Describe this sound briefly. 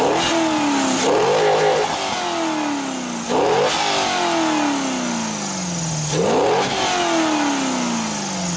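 C5 Corvette V8 on its stock exhaust, revved in about six blips. Each rises quickly and falls away slowly, and the later ones climb higher.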